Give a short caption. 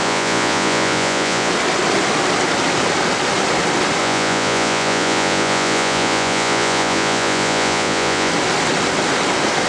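Mountain river running fast over granite slabs, a steady rush of whitewater.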